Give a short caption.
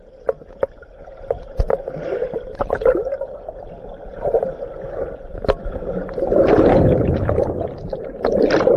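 Rushing tidal rapid water heard through a camera's waterproof housing at and below the surface: muffled gurgling and bubbling, with scattered sharp knocks and clicks against the housing.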